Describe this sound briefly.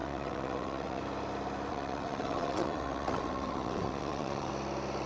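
John Deere diesel farm tractor idling steadily.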